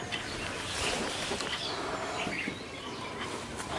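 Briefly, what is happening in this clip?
Small birds chirping.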